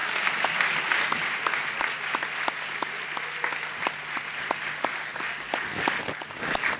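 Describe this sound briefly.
Audience applause in a hall.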